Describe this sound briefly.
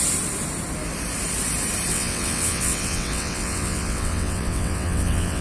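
Coach bus engine idling with a steady low rumble.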